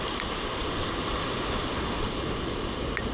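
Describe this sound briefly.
Steady wash of breaking surf and wind, muffled through a waterproof camera housing, with scattered sharp ticks at irregular times.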